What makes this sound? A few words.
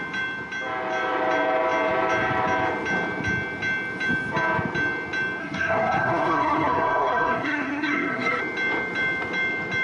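train horn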